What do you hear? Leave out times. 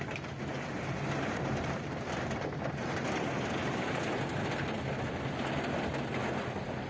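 Heavy rain drumming on a vehicle's roof and windows, heard from inside the cabin over the low hum of the moving vehicle. The downpour is steady.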